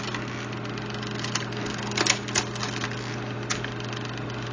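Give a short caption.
Argus 500 Electromatic slide projector running, with a steady motor hum.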